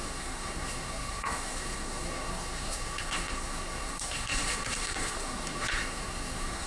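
Light clinks and taps of a stainless steel tray and a small glass dish while hands salt thin raw beef slices and rub the salt in. There are two sharper, briefly ringing clinks, one about a second in and one near the end, with soft clicks in between.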